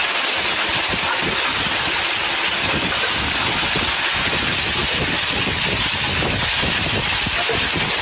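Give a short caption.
Waterfall rushing: a loud, steady, even noise of falling water, with uneven low rumbles of wind buffeting the microphone.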